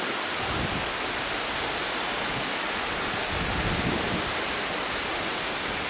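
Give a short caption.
Steady outdoor rushing noise of wind on the microphone with sea surf.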